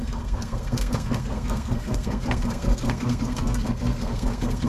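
Charcoal in a grill being stirred and poked, with many small clicks and crackles, over a steady machine-like hum.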